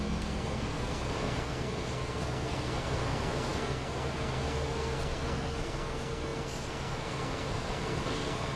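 Interior of a New Flyer Xcelsior XD40 diesel bus under way, heard from the rear seats: the steady drone of its Cummins ISL9 diesel engine with road noise and ventilation rush, and a faint steady whine over it.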